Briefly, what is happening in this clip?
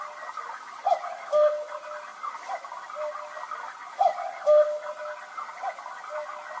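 Black Forest chalet cuckoo clock calling the hour.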